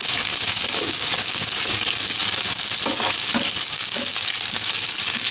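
Raw long-grain rice sizzling as it fries in hot oil with onion and spices, stirred and scraped around the pan with a wooden spoon in irregular strokes. The sizzle is a steady hiss.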